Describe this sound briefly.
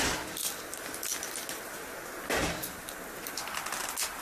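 Hatchet chopping and splitting firewood on a chopping block.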